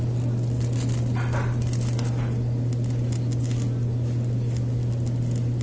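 A steady low hum, with scattered faint taps and rustles over it.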